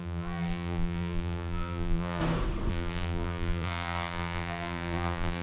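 Narrow-gauge steam locomotive of the Walt Disney World Railroad running slowly, a steady low rumble broken by several loud rushes of steam hiss.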